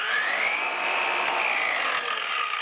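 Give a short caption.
Circular saw switched on and run free with no load.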